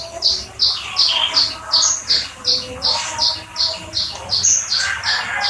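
A bird chirping faintly over and over, short high notes at an even pace of about three a second.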